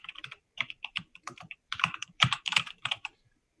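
Typing on a computer keyboard: a quick run of key clicks as a short phrase is typed out, stopping a little after three seconds in.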